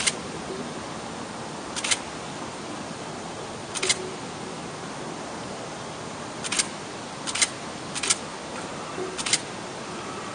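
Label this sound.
clicks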